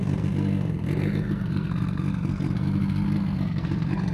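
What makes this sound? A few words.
car engine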